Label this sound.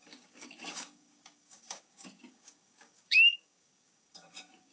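finch hybrid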